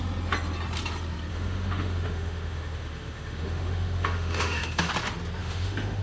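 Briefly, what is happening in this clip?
Excavator's diesel engine running with a steady low drone.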